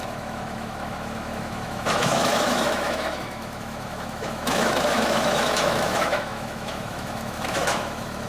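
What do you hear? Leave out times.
Engine-driven firewood machine running steadily.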